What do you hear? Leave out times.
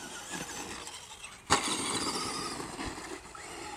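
Brushed electric motor of a Traxxas Stampede RC monster truck whining up and down in repeated bursts of throttle, with its tyres crunching over dirt.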